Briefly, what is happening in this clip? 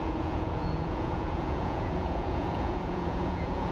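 Tokyu 8500 series electric train running, its Hitachi and Toyo traction motors whining loudly.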